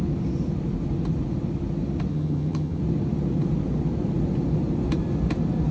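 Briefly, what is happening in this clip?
Cabin of an Airbus A321 taxiing: a steady low rumble of the jet engines and the rolling wheels, with a few faint clicks.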